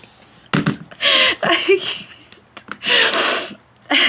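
A woman's stifled laughter: breathy gasps and snorts as she tries to hold in the giggles, breaking into a short voiced laugh near the end.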